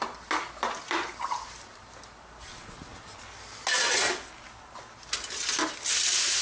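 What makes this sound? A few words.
spray bottle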